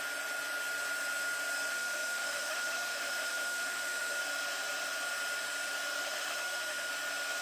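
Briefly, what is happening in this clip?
Handheld craft heat tool blowing hot air steadily, its fan giving a steady high whine over the rush of air, drying a gel-medium image transfer.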